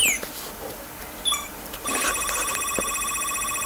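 A few short, high, falling chirps near the start, then a steady, rapidly trilling tone that starts about halfway through and lasts about two seconds. A single faint knock comes about three seconds in.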